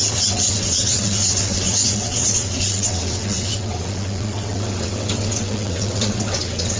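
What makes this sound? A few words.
knife sharpening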